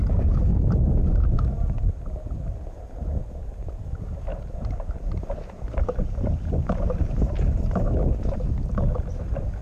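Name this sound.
wind noise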